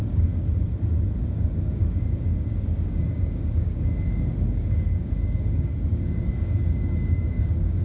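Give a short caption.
Boeing 737-800's CFM56-7B jet engines at takeoff thrust, heard from inside the cabin during the takeoff roll.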